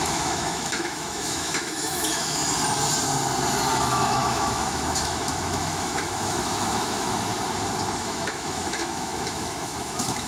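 New York subway train rumbling past beneath the sidewalk grate, together with street traffic. The rumble swells to its loudest about three and a half seconds in, then eases off.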